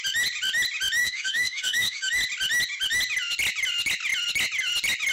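Domestic canary singing a fast, unbroken run of short rising and falling chirps, about four or five a second, cut off suddenly near the end.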